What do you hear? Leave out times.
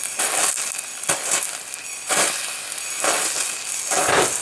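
Burning magnesium shavings in a pan crackling and popping as they are sprayed from a spray bottle.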